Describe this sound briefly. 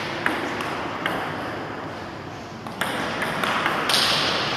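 Table tennis rally: a celluloid ball clicking sharply off rubber bats and bouncing on the table in an irregular series of hits.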